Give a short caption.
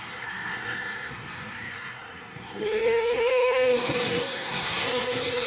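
Electric motor and propeller of an EFX Racer RC plane on a 6S LiPo battery, whining.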